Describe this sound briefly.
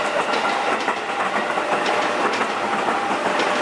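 Level-crossing warning signal sounding a steady two-tone ringing.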